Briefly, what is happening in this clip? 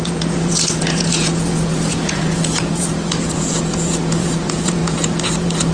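Small scissors snipping mesh netting, a scattered series of short sharp clicks and snips, over a steady low hum.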